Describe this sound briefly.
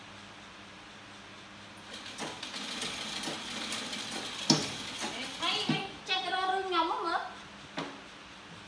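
Sewing machine stitching in two runs of rapid, fine ticking.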